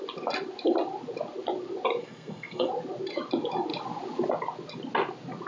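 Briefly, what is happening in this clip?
Close-up biting and chewing of a baked cornstarch brick: irregular sharp crunches and crackles as the chalky chunks break in the mouth.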